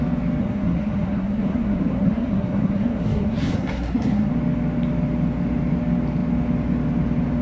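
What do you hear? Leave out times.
Steady low hum of an indoor lobby's room tone.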